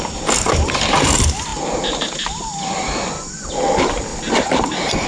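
Shimano SLX DC baitcasting reel and rod being handled and cast: sharp clicks and knocks, then short rising-and-falling whines from the spinning spool during the cast, and more clicks as the reel is engaged.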